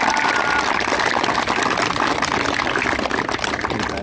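A crowd of children clapping, a steady dense applause.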